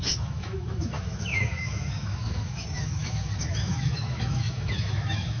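Several short, high chirping animal calls, the clearest one falling in pitch, over a steady low rumble, with a sharp click just after the start.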